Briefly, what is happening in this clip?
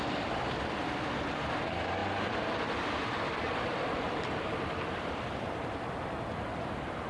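2016 Chevrolet Corvette Stingray's 6.2-litre V8 revving and accelerating, its pitch climbing and dropping again and again as the car is driven.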